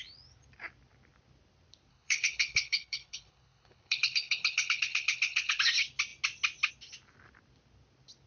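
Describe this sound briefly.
Rubber balloon squeaking as fingers squeeze and rub it.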